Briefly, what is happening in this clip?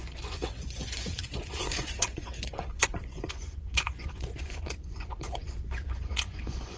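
Close-up chewing of a poutine beef dip sandwich: soft bun, shaved beef, cheese curds, gravy and curly fries. The mouth makes many short sharp clicks and smacks, scattered unevenly, over a low steady hum.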